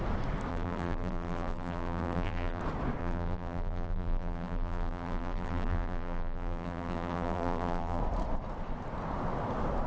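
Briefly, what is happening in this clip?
Jet roar of an Air France Airbus A380's four Engine Alliance GP7200 turbofans as the airliner passes low overhead on final approach.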